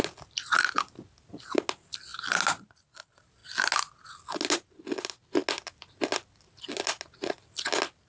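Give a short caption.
A person chewing baked red clay crumbles.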